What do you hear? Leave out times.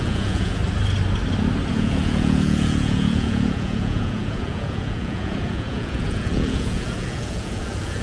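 Busy city street ambience at night.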